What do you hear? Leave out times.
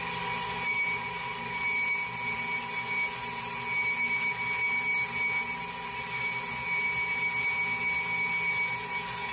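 BTM Model 370A horizontal CNC bandsaw starting up: a few clicks.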